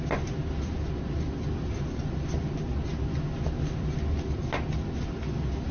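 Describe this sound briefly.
Plastic laser toner cartridge (49A/53A type) being handled and tipped over to empty waste toner.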